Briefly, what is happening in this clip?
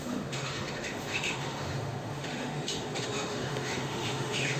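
Pet budgerigars chattering.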